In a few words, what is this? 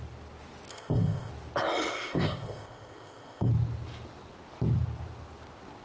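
drum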